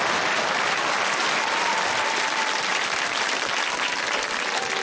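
Studio audience applauding: a dense patter of many hands clapping that slowly fades away near the end.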